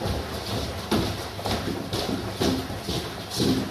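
Footsteps of a group of people walking briskly on a wooden floor, a steady patter of shoe knocks.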